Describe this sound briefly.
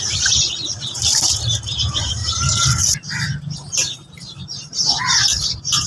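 Raw rice tipped in handfuls from a steel bowl into a pot of boiling water for pulao.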